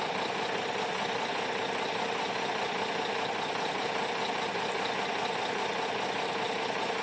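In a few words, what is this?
truck engine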